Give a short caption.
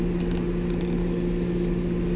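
Steady electrical hum with small clicks and taps from a small screwdriver and wires being worked into a controller board's screw terminals, with a few sharper clicks scattered through.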